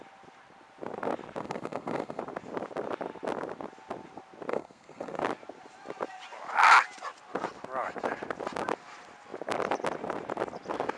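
A person's voice talking on and off, the words indistinct, with one short louder call about six and a half seconds in.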